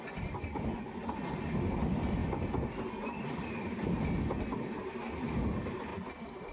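Train running past close by, its wheels clattering over the rail joints. The coaches are LHB stock of the Tejas Rajdhani Express. The sound eases slightly near the end as the last coach goes by.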